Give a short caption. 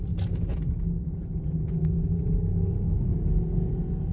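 Steady low rumble of engine and tyre noise inside the cabin of a Toyota Camry as it drives along a gravel road.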